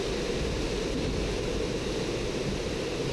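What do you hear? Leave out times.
Log flume ride running: a steady low rushing rumble as the log boat travels along the water channel.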